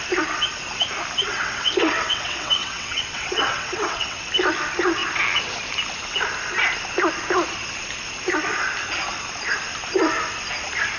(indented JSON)
{
  "title": "Wucheng Village, Yuchi Township, Nantou County - Firefly habitat area",
  "date": "2016-04-19 19:04:00",
  "description": "Firefly habitat area, Frogs chirping\nZoom H2n MS+XY",
  "latitude": "23.93",
  "longitude": "120.90",
  "altitude": "756",
  "timezone": "Asia/Taipei"
}